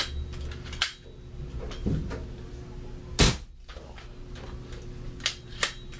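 Air gun being cocked and test-fired after repair: one sharp shot about three seconds in, with the clicks and clacks of the cocking action before and after it.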